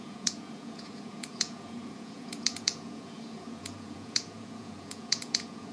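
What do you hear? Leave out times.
Small plastic button clicks, singly and in quick runs of two or three, irregularly spaced, as the LED kit's remote control switches the lights' colour; a faint steady hum underneath.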